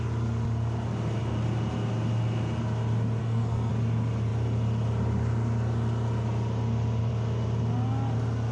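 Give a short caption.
Tour boat's motor running at a steady drone under way, with water rushing past the hull.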